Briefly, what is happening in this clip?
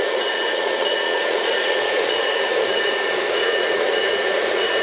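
O-gauge model Alco PA diesel locomotive running on three-rail track. Its motor and wheels make a steady rushing noise, with two steady high whining tones over it.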